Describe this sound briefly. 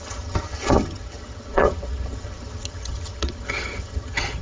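Honeybees buzzing around their hive while the hive's corrugated roof sheet is pried off and set down: scattered scrapes and knocks.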